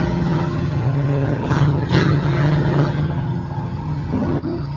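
Chevy C10 drift truck's 6.0-litre V8 revving, its pitch rising and falling as it is driven off the course. Two short sharp noises come a little before the middle.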